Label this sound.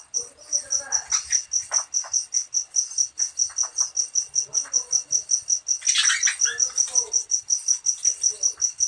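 insect and budgerigars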